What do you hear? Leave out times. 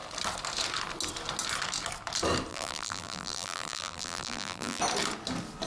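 Metal spoon stirring chopped food in a stainless steel bowl, with rapid, irregular clinks and scrapes of metal on metal.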